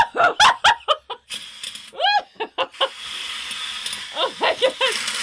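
Squealing laughter over water spraying hard from a just-opened ball valve on a new PEX shower line into a plastic bucket, driven by full garden-hose pressure. The water is a steady hiss that fills the second half, under the louder laughing squeals.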